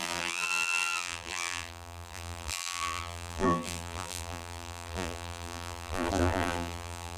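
An impact wrench runs for just over a second, its pitch rising and then falling as it spins a wheel nut off. A few short knocks and clunks follow as the wheel is worked off the hub.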